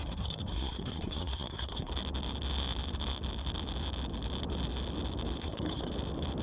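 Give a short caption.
Bicycle rolling over cobblestone paving, a continuous rumble with dense rattling and knocking from the bumpy stones, and wind buffeting the microphone.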